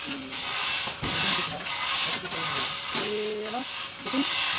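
A hand tool working in repeated rasping strokes, about one and a half a second, with short pauses between them, and one sharp metallic click about three seconds in.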